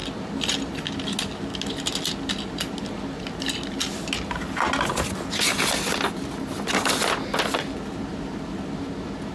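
Small clicks and knocks of a plastic action figure being handled and its parts worked, with one sharper click about four and a half seconds in. Paper rustles twice as an instruction sheet is unfolded.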